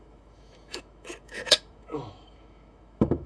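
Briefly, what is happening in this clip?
Metal parts of a partly disassembled ARB air compressor motor being handled: a few sharp clicks, a short scrape.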